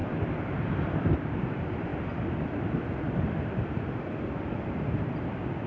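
Airbus A380-800's four Rolls-Royce Trent 900 turbofans at takeoff power during the takeoff roll: a steady, even jet roar.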